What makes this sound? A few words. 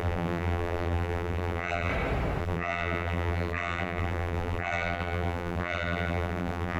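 animal call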